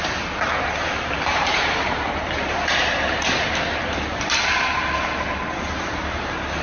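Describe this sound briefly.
Ice hockey play: a steady hiss of skates on the ice, broken by several sharp clacks of sticks striking the puck.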